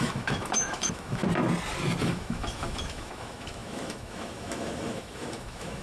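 A small OHV gas engine on its metal mud-motor base being pushed and slid across wooden boards: a run of knocks and scraping, with the loudest clunk about a second in, then fainter clicks and rubbing.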